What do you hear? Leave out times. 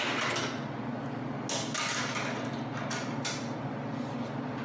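MIG welder laying short tack welds on the sheet-steel fender.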